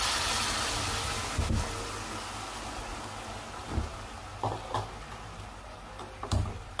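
Soup poured into a hot kadhai of stir-fried vegetables and paneer, sizzling loudly at first and dying down to a gentle bubbling simmer. A few light knocks come over the sizzle, the sharpest near the end.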